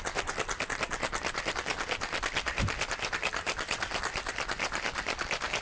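Ice rattling hard inside a copper cocktail shaker during a vigorous shake, a rapid, even clatter of about eight hits a second. It is a long hard shake meant to break up the fresh mint leaves inside.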